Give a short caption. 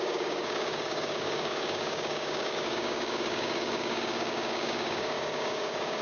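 SWF multi-head embroidery machine running, its needles stitching a design into terry towels with a steady mechanical chatter.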